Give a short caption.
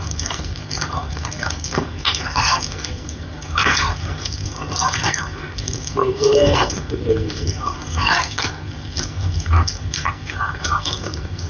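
A Shiba Inu chewing a hard white dog chew stick: faint, irregular crunching and clicking of teeth on the chew.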